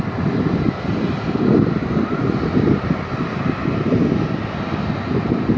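Boeing 777-300ER's GE90 turbofan engines heard from the ground as the airliner comes in on final approach: a steady jet rumble that wavers in loudness, with a fainter hiss above it.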